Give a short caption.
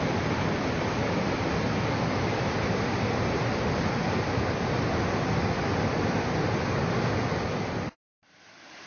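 Rushing water of a small waterfall and rocky river rapids: a steady, even rush.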